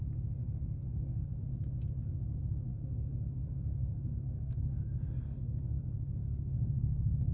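Steady low rumble of a work truck's engine and road noise heard inside the cab, with a brief hiss about five seconds in.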